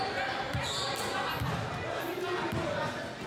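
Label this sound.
basketball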